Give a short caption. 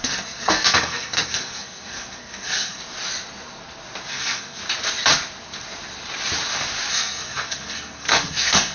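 Shower curtain rustling and scraping as a cat climbs and hangs on it by its claws, in irregular bursts.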